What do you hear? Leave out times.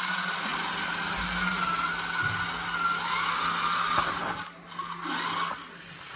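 Small electric drive motors and gears of a homemade radio-controlled model tractor whining, the pitch wavering up and down as its speed changes.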